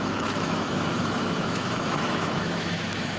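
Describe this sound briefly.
A few brief crinkling rustles as a cotton t-shirt is handled in its clear plastic wrapping.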